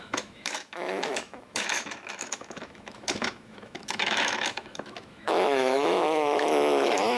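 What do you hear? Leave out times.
A baby blowing raspberries, buzzing his lips with his voice: a string of short sputters.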